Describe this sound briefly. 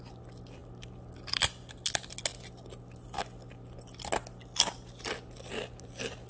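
A crisp fried cassava cracker (opak singkong) being bitten and chewed.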